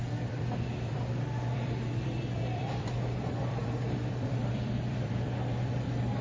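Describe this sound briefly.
Steady low mechanical hum of kitchen equipment, even and unbroken, with a faint high whine above it.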